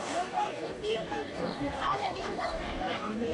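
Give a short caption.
Crowd chatter from a group of children and adults, many voices talking and calling out at once and overlapping, with no single voice standing out.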